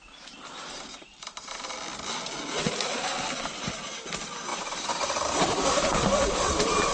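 Sur-Ron electric dirt bike setting off and riding over a rocky trail covered in dry leaves: tyres crackling over leaves and loose stones, growing louder from about two and a half seconds in, with a faint whine from the electric motor in the second half.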